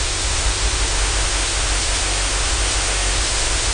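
Loud, steady hiss over a low, constant hum, with nothing distinct standing out.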